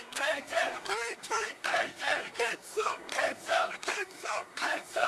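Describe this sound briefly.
A large group of Marine recruits chanting and shouting together in a loud, unbroken military cadence, the many voices overlapping.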